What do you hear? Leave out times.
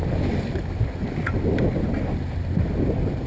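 Yamaha 70 hp outboard running steadily at trolling speed, about 1,200 RPM, as a low hum under wind on the microphone and water washing along the hull. A few short clicks or knocks stand out.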